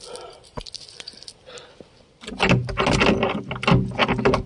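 Soft faint rustling, then from about halfway a loud, dense run of scraping, clicks and knocks over a low rumble: a phone's microphone being handled and rubbed against a woollen shawl.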